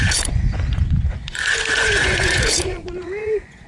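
Spinning fishing reel being cranked to retrieve line, its gears and rotor whirring in two spells: briefly at the start and again for about a second near the middle.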